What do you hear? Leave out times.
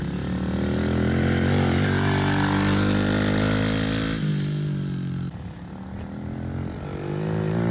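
110cc Stomp pit bike's four-stroke single-cylinder engine revving up and down as the bike rides laps.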